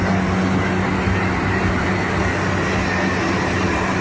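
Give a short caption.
Diesel engine of a Lonking CDM6365 crawler excavator running steadily at an unchanging speed, back in operation after standing unused for many years.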